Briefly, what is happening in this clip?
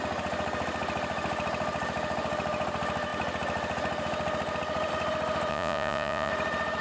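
Single-cylinder diesel engine of a two-wheel power tiller running steadily under load as it works the field, with a rapid, even knocking beat. A few steady high whining tones sit over the knocking.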